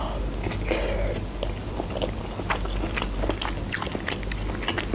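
Close-miked chewing of a mouthful of broccoli: irregular short crunches and clicks.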